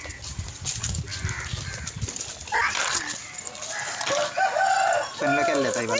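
A rooster crowing, with voices nearby.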